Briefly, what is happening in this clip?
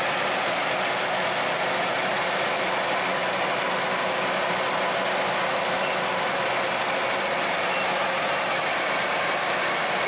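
Kubota DC-108X rice combine harvester at work cutting and threshing rice, its diesel engine running steadily under a dense, continuous mechanical clatter from the harvesting and threshing gear, with a few faint steady whining tones.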